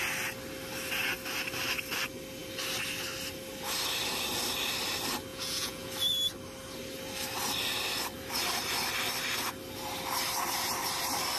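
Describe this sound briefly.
A rotary power tool scrubbing a cylinder head with an abrasive pad or wire wheel.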